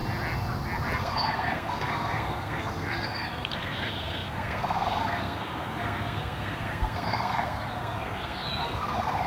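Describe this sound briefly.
Waterfowl calling over and over with short honks and quacks, mixed with a few high, short falling calls from smaller birds, over a steady low background rumble.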